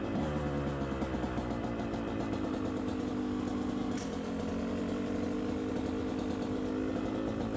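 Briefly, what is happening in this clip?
Dirt bike engine running while riding, loud and steady, its pitch climbing and dropping with the throttle and gear changes.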